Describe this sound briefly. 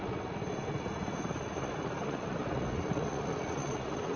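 Aérospatiale Lama helicopter flying overhead, its rotor noise carrying a steady high turbine whine and growing steadily louder as it comes closer.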